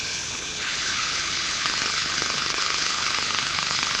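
Er:YAG dental laser firing a rapid, even train of pulses at a tooth: a fast popping with a hiss, starting up about a second in after a short lull. The laser is ablating tooth surface to prepare it for a composite filling.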